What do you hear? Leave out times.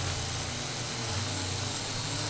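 Syma X8W quadcopter's motors and propellers whining, heard from a camera mounted on the drone, with wind buffeting the microphone as a heavy low rumble.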